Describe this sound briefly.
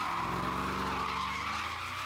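Pickup truck doing donuts: its engine revs up and down while the rear tyres screech without a break.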